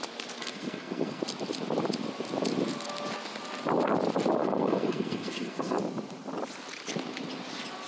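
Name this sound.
dry grass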